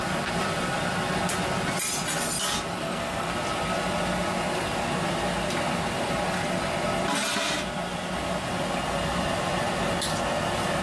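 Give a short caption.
Stainless-steel kitchenware clinking: a ladle knocking against steel pots and plates in a few separate sharp clinks over a steady background noise.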